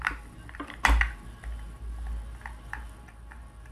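Screwdriver turning a screw into the underside of a sewing machine foot pedal's housing: irregular sharp clicks and ticks as the tip works in the screw head and the housing shifts, the loudest clack about a second in, then lighter ticks.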